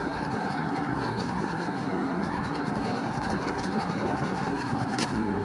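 Fingers rubbing and smudging pastel on sketchbook paper, a soft irregular rubbing over a steady background noise.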